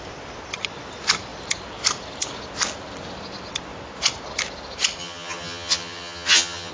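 Carbon-steel bushcraft knife spine scraped down a ferrocerium rod: a dozen or so short, sharp rasping strokes, spaced unevenly. The spine's chamfered edge makes it hard to strike sparks.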